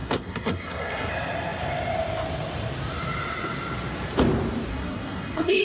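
Car door of a Hyundai i20: two latch clicks near the start, then the door shut with a single thump about four and a half seconds in, over a steady background hum. A short held tone sounds near the end.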